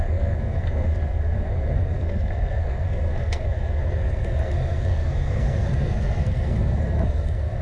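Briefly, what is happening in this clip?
Steady low rumble of wind buffeting the microphone while riding a bicycle, mixed with road noise.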